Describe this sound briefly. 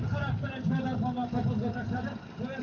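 Several men's voices talking over one another close by, with a low murmur of the crowd behind.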